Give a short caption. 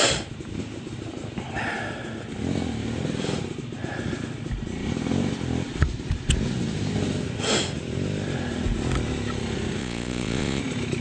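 Dirt bike engine idling steadily at a stop, with a couple of short rustling, scuffing bursts over it.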